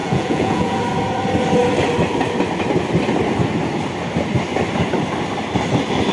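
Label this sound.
train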